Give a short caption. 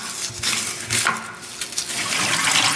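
Kitchen knife chopping onion and broccoli on a wooden cutting board: a long series of sharp knocks, bunched closely in some stretches and spaced out in others.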